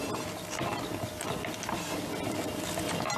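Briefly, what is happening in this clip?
Silicone spatula pressing and scraping a soft cream-and-sponge cake filling inside a steel cake ring, with irregular light clicks and taps.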